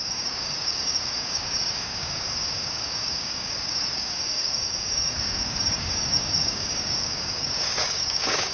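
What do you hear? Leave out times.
Insects, likely crickets, singing in a steady high-pitched drone over a low, noisy rumble.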